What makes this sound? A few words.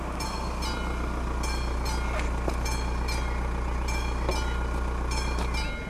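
crossing bell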